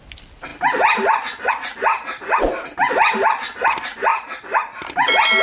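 Zebra calling: a long run of short yelping barks, each rising in pitch, several a second, starting about a second in. A bright ringing chime sounds over the calls near the end.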